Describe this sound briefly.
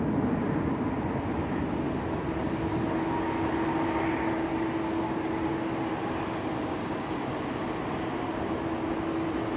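Jet engines of a Boeing 737 airliner running as it rolls out after landing and taxis off the runway.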